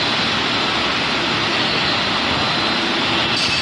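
Steady machine noise from a double-head uPVC window welding machine. Near the end, its pneumatic clamps release with a short hiss of air and a sharp clack.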